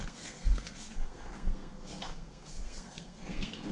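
Paper instruction leaflet being handled and leafed through: a series of short rustles with a few soft bumps, one about two thirds of a second in.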